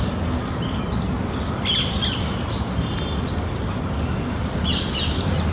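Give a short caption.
Outdoor ambience.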